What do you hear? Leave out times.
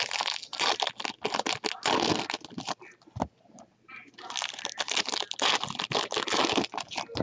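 Foil trading-card pack wrappers being torn open and crinkled by hand, in several long bursts of crackling with short pauses between.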